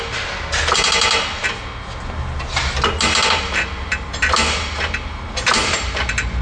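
Hydraulic floor jack being pumped to raise a vehicle: a metallic clatter with each handle stroke, about one every second and a half, the first strokes a longer rattling run of rapid clicks and the later ones shorter clacks.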